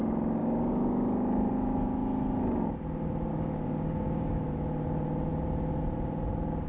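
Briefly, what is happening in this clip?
Car engine pulling hard through the gears.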